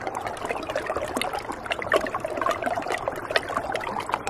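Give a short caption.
River water running fast and shallow over rocks, recorded close: a steady babbling and gurgling rush with many small splashes.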